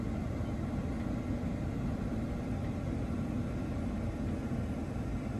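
Steady low rumble of a vehicle on the move, engine and road noise at an even level.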